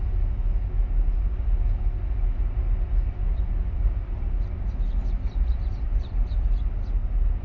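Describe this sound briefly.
Steady deep rumble with a faint hum from the huge container ship passing close by under way.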